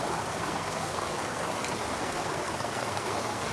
Rottenwood Creek Trail, Atlanta, GA, USA - Small Stream
This is a small stream that flows under part of the Rottenwood Creek Trail and into the river. The recorder was placed to the side of the trail right next to the stream. You can hear the water flow right to left, as well as some people people walking on the right.
This audio was recorded with the unidirectional mics of the Tascam Dr-100mkiii. Minor EQ was done to improve clarity.
Georgia, United States of America, 1 October 2020, 15:57